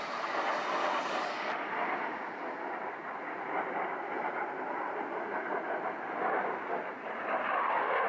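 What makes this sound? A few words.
jet aircraft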